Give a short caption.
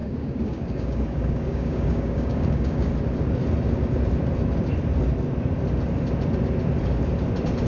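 Passenger train running along the line, heard from inside the carriage: a steady loud rumble of wheels on track.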